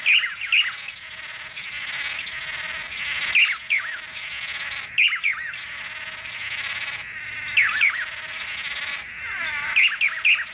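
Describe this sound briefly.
A group of male Chiroxiphia manakins calling in their cooperative display.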